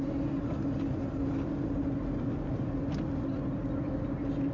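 Steady engine drone and tyre noise heard from inside a vehicle cruising along a paved road, with a constant low hum.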